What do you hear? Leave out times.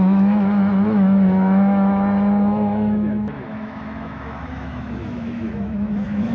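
Rally car engine running hard at high revs as the car races past and pulls away, its pitch stepping down at each gear change.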